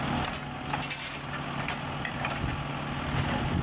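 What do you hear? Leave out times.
Hydraulic breaker chiselling asphalt and concrete around a road drain grate in rapid hammering bursts.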